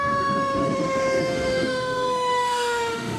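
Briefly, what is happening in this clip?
Fire engine sirens across several short clips: a siren wailing slowly up and down, a fast yelp, and long stretches where the siren winds down in falling pitch.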